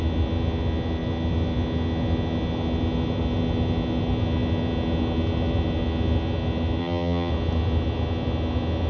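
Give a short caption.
Cabin noise of a Boeing 737-800 in flight, heard at a window seat: its CFM56-7B turbofan engines running steadily, a deep rumble with several steady whining tones on top.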